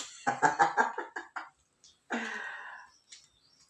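A woman coughing and clearing her throat: a quick run of short coughs about half a second in, then one harsh throat clear a little after two seconds, followed by faint clicks near the end.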